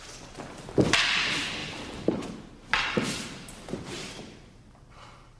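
Several dull thuds on a tatami mat with a rustling hiss after them, from two Aikido practitioners in hakama stepping and moving in close. The loudest thud comes about half a second in, with more about two, two and a half and three and a half seconds in.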